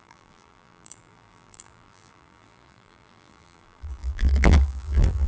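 Computer keyboard and mouse clicks picked up close to a desk microphone: a few faint clicks at first, then loud low thumping and clicking from about three and a half seconds in.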